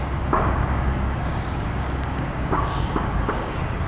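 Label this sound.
ambience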